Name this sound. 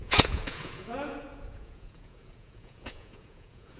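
crack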